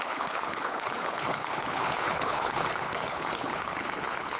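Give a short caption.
Sustained audience applause, many hands clapping at a steady level.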